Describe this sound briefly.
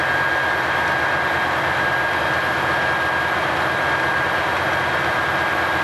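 Volvo B9TL double-decker bus with its 9.4-litre six-cylinder diesel pulling hard at steady motorway speed, heard inside on the upper deck. A loud, unchanging drone of engine, drivetrain, tyres and wind, with a steady high whine over it.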